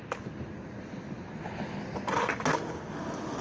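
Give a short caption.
Skateboard wheels rolling on parking-lot asphalt.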